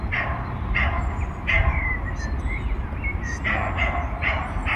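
A dog barking in short, repeated yaps, a couple near the start and a quick run of them in the last second and a half, with a few faint bird chirps in between.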